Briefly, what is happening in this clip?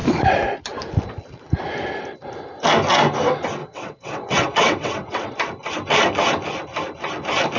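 Metal clicks, knocks and rattles of drill bits being changed and fitted in the lathe's tailstock drill chuck, in irregular bursts with short pauses. Late on, a faint steady high whine comes in and a quick run of ticks follows as the lathe is run up for drilling.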